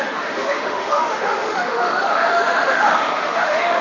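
Congregation praying aloud all at once: many overlapping voices murmuring and calling out together, with no single voice standing out.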